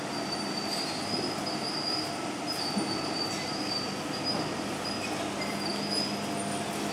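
Crawler bulldozer at work: its diesel engine runs steadily under a high-pitched metallic squeal from the steel tracks that keeps breaking off and starting again.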